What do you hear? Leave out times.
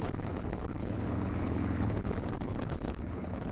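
Wind rushing over the microphone of a cruiser motorcycle at highway speed, over the bike's low, steady engine drone.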